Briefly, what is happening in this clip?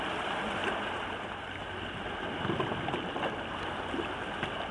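Sea water lapping and washing against a rocky shoreline: a steady wash with scattered small clicks and splashes.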